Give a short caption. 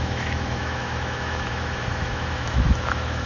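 Lexus CT 200h's 1.8-litre four-cylinder petrol engine idling steadily with a low hum.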